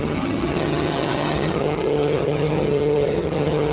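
Karosa B951E city bus pulling away, heard from inside: the engine and Voith four-speed automatic gearbox whine, rising steadily in pitch, with a short drop in pitch near the end as the gearbox changes up.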